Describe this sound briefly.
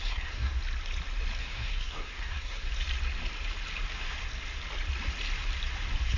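Fast-flowing sea water rushing and gurgling around a sea kayak, with a few light paddle splashes and a low steady rumble underneath.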